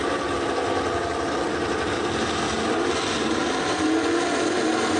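Drag-racing gasser engines idling steadily at the starting line while the cars stage.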